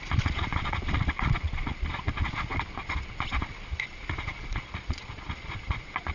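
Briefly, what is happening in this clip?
Mountain bike rattling over a rough dirt singletrack: a continuous, irregular clatter of knocks and rattles from the bike over bumps, with a low rumble underneath.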